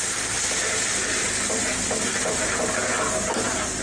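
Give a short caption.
Red sauce sizzling in a hot metal frying pan of oil and sautéed garlic over a gas flame, while a metal spoon stirs and scrapes it around the pan.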